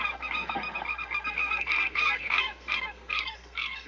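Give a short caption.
Birds calling.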